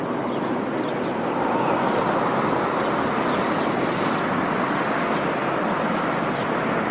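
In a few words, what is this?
jet engine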